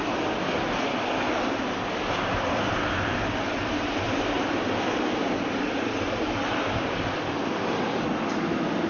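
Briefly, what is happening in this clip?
Boeing 777 freighter's twin GE90 turbofans running at idle-to-taxi thrust as the jet taxis past, a loud, steady jet rumble and hiss with no rise or fall.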